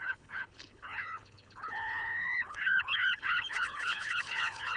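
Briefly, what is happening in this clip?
Honking, goose-like bird calls.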